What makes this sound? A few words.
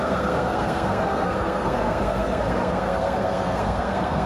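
RC truck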